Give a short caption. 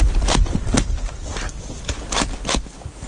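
A handful of separate sharp snaps and clicks over rustling and handling noise in dry leafy undergrowth.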